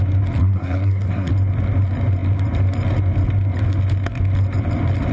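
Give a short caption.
Steady, loud rumble of a bicycle riding over wet city streets, picked up by a GoPro Hero 2 mounted on the seat post: wind and road vibration with a constant low hum, with city traffic around.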